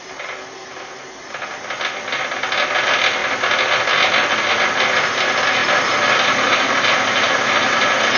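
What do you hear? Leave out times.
Boxford lathe's change-wheel gear train, including the 127/100-tooth metric conversion gear, running with the guard open.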